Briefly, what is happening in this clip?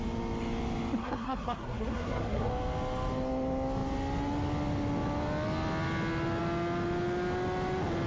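Straight-piped BMW S1000RR inline-four engine running hard at about 120 mph, with wind rushing past.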